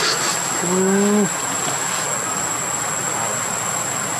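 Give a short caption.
Insects keep up a steady high-pitched drone.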